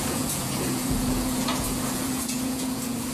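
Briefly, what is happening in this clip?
Deck machinery of a longline fishing boat running during line hauling: a steady hum that wavers in and out over a constant hiss of sea and wind, with a couple of low thuds early on.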